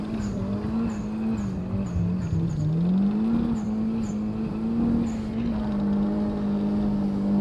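Nissan S13's engine heard from inside the cabin, running hard at high revs, its pitch wavering down and up before holding steady.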